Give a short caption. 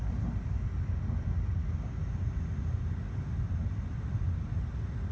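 Cabin noise inside a moving Joetsu Shinkansen train: a steady low rumble.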